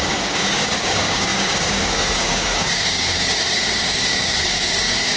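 F-15K fighter jet's engines running in a hardened aircraft shelter: a loud, steady hiss with a faint high whine.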